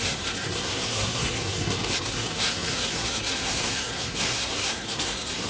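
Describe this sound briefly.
Heavy rain falling on a car, heard from inside the cabin: a dense, steady hiss with many small drop hits.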